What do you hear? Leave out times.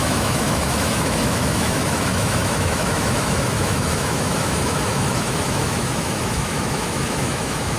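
Paddle steamer's paddle wheels churning the lake water as the ship gets under way.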